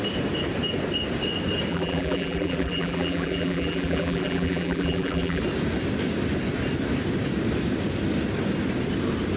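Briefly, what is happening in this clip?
Freight train of tank cars, covered hoppers and boxcars rolling past, a steady loud rumble of wheels on rail.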